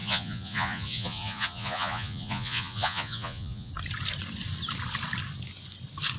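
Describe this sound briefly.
Footsteps and rustling through wet grass and lotus leaves in a marshy field.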